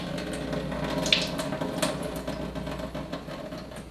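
Vinegar liquid squeezed by hand from pickled onions, trickling and splattering into a stainless-steel sink. It is louder in the first two seconds, then eases off.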